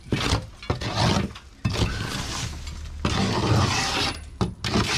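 A flat bar scraping and raking dirt, twigs and old nest debris across a dusty surface. It comes as a run of short scrapes and knocks, with two longer scrapes in the middle.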